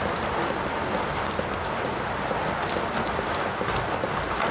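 Steady hiss of rain falling on wet pavement and puddles, with a few light taps.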